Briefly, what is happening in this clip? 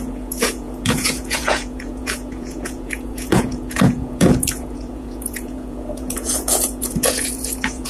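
Scattered small clicks, taps and crackles, a few of them louder knocks, over a steady low hum.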